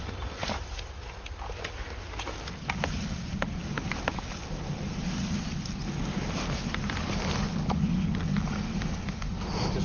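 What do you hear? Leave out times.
Footsteps and rustling in tall dry grass as a sika deer carcass is dragged by its antlers and handled, with scattered light crackles and knocks.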